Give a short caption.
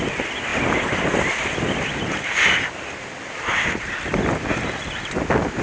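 Wind buffeting the microphone in irregular gusts, over the wash of sea waves breaking against the rocks.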